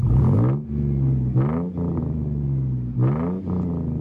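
2004 Ford Mustang's 3.8-litre V6 through a true dual exhaust with Flowmaster FX mufflers, idling in park and revved in three quick throttle blips, each rising sharply and dropping back to idle.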